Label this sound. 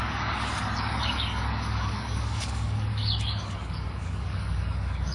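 vehicle engine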